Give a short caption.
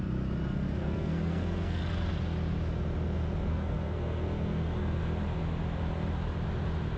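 Honda ADV160 scooter's single-cylinder engine running on the move, its pitch dipping and rising again as the speed changes.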